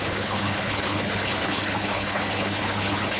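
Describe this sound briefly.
Aquarium pump running steadily, with water bubbling and trickling over a low, even hum.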